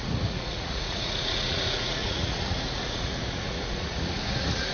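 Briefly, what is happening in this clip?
Steady drone of motor traffic and road noise heard from a moving vehicle on a city street, with motorcycles riding just ahead.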